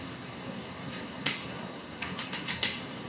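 Chalk tapping against a blackboard while writing: a single sharp tap a little under one and a half seconds in, a quick run of about six taps around two and a half seconds in, and a few more near the end.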